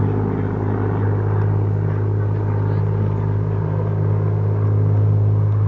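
Steady mechanical drone, like a running engine, with a constant low hum and a rushing noise over it. It starts abruptly just after the beginning.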